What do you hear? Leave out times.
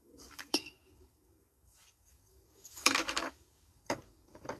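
Clinks and clatter of glass and containers being handled.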